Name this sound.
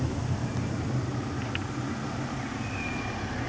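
jet aircraft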